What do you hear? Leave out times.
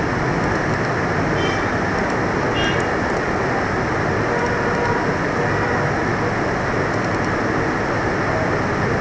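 A steady hiss and rumble of background noise at an even level.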